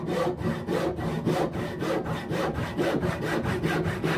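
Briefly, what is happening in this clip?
Crosscut handsaw cutting through a small softwood board in quick, even strokes.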